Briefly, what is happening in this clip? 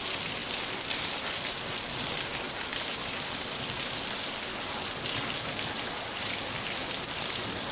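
Steady rain falling in a thunderstorm: an even hiss with many small drop ticks.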